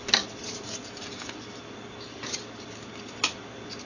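Thin laser-cut cardboard layers being handled and set onto a stacked cardboard terrain model: faint rustles and scrapes with a few light taps, the sharpest shortly after the start and another near the end.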